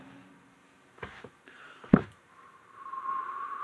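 A person blowing across a bowl of hot microwaved energy drink to cool it: a soft breathy blow that builds in the second half and steadies near the end. A single sharp knock comes about two seconds in.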